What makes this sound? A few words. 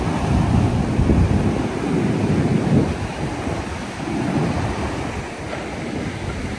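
ocean waves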